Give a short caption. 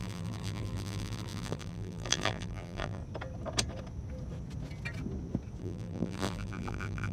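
Scattered metallic clinks and taps as a new wheel hub bearing assembly is fitted to the steering knuckle and its mounting bolts are run in with a socket wrench.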